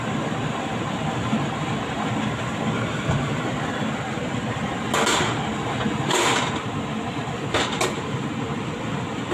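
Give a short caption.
Steady rumbling background noise in a kitchen.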